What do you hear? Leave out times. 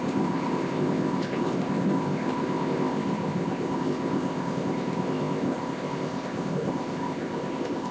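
Seoul Metro Line 1 resistor-controlled electric train (1000 series), heard from inside the carriage while running on the track: a steady rumble with a thin tone that slowly falls and fades.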